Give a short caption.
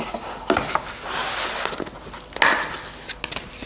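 A cardboard phone box being unpacked by hand: the lid comes off and a cardboard insert is lifted out, with cardboard rubbing and sliding and a few sharp taps.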